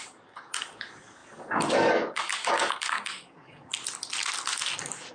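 Buttons of a handheld calculator being pressed in a run of small, sharp clicks, mixed with a few louder rustling handling noises from paper pages.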